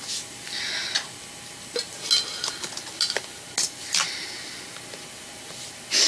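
A few light, sharp clicks and taps at uneven intervals, most of them grouped about one and a half to three and a half seconds in, then a short soft rush of noise near the end.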